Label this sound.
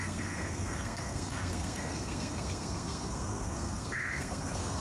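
bird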